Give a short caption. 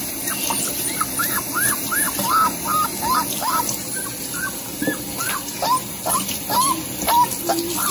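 A four-pound puppy whining and whimpering in short, rising-and-falling cries, one after another, protesting at being bathed, over running tap water in a steel kitchen sink.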